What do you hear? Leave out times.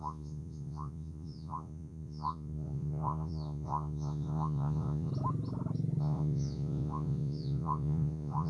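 White-breasted waterhen calling.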